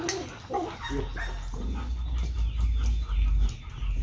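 A young retriever whimpering and making short vocal sounds while being led on a check cord. A low rumble sets in about a second in.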